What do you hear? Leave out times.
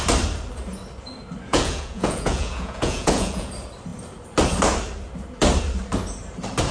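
Boxing gloves punching a hanging heavy bag: an uneven series of thuds, some single and some in quick combinations of two or three, with short pauses between.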